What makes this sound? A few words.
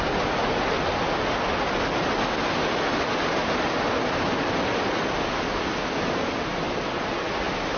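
rushing noise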